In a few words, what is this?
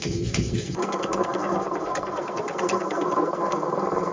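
knife sharpening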